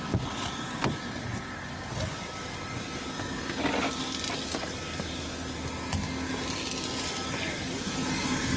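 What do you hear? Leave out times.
Small Kärcher window vacuum running with a steady whine as it sucks condensation off the inside of the windscreen, with scattered short clicks.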